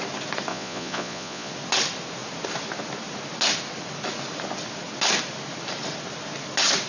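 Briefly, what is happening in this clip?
Sharpened, hand-forged small axe slicing through a sheet of newspaper.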